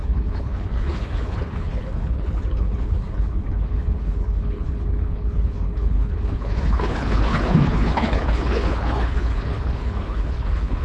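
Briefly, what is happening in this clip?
Steady low rumble of a ship under way.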